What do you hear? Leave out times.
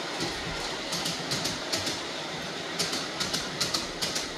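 Model train running along its track: a steady running noise.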